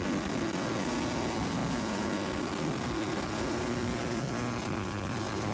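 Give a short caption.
MIG welding arc crackling and hissing steadily as a fillet bead is run along a T-joint in 3/16-inch steel plate.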